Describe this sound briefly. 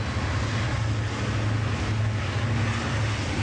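Norfolk Southern diesel-electric locomotives passing with a train of hopper cars, their engines making a loud, steady low drone.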